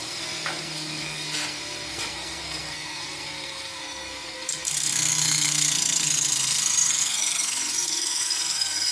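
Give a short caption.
Bench grinder fitted with MDF wheels running.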